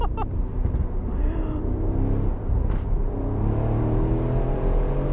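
Aston Martin Vantage Roadster's twin-turbo V8 on a lift of the throttle, its exhaust giving a sharp pop about three seconds in. The engine note then climbs steadily as it pulls again.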